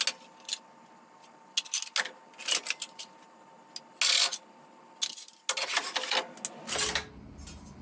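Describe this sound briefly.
Old smoke detectors and their metal bases being handled on a wooden table: scattered clicks, knocks and clatter as the detector heads are twisted on their bases and set down.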